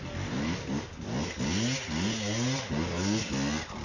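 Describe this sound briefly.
Enduro dirt bike engine revving up and down over and over, its pitch rising and falling with each blip of the throttle.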